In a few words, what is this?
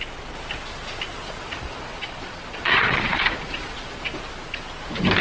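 clock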